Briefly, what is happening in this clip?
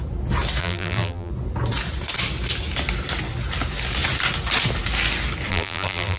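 Clear plastic sleeves crinkling and rustling as paper cash envelopes are handled and slid into them, with many irregular sharp taps and rustles.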